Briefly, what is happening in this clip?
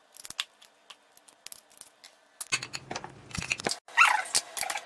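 Glass jars and a metal spoon knocking and clinking in frequent small taps as chopped vegetable salad is packed into the jars by hand.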